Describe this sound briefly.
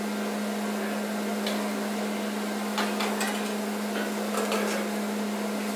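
Hibachi chef's metal spatulas clacking and scraping on a hot teppan griddle, in irregular sharp knocks.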